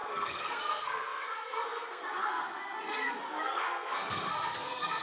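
Many children talking and shouting over one another in a steady babble, with a few short knocks among the voices.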